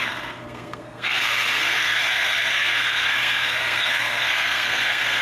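Milwaukee Fuel battery-powered mini chainsaw running with its chain cutting into a thick log. Its pitch falls and it eases off about half a second in, then it spins back up and runs steadily through the cut.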